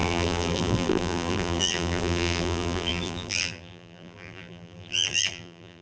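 Ducklings peeping in short, high chirps a second or two apart over a faint outdoor background. About three and a half seconds in the background drops away, and a few more bird chirps follow, including a quick pair about five seconds in.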